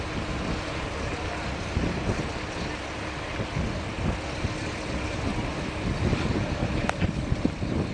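Wind buffeting the microphone in uneven gusts over a steady rushing noise, with a single sharp click near the end.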